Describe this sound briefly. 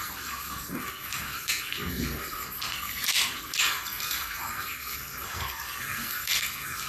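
Scattered light clicks and clatters of small plastic Lego bricks and a plastic bottle being batted about by playing kittens on a tiled floor, irregular and sparse over a steady hiss.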